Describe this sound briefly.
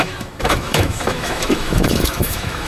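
Irregular clicks and knocks inside a stopped car's cabin.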